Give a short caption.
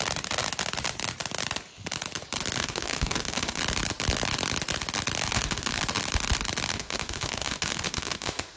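A ground fountain firework with 113 g of composition burning, throwing sparks with a dense, rapid crackle from crackling stars, in several phases with short breaks between them.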